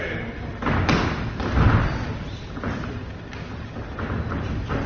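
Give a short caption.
Scattered thuds of kickboxing strikes, gloves and shins landing, with footwork on the ring canvas, several sharp impacts spaced irregularly. Shouting voices are heard between them.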